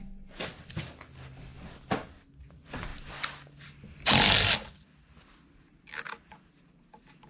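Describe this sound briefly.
Clicks and knocks of hand tools and metal parts being handled at a differential carrier's ring gear bolts.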